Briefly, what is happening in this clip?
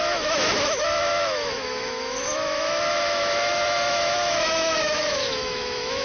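Immersion Vortex FPV quadcopter's brushless motors and 5040 propellers, heard through the onboard camera.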